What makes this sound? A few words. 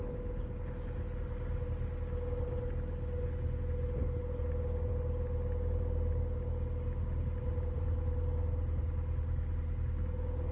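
boat engine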